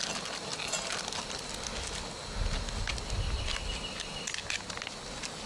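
Scattered crinkles and clicks of a foil seasoning packet being handled, with a short low rumble in the middle.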